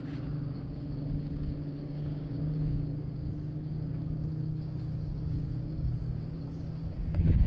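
A small engine running at a steady speed with a rough low rumble under it, and a brief louder burst of rumble about seven and a half seconds in.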